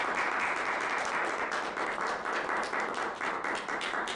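Audience applauding at the end of a speech: many hands clapping in a steady, dense patter.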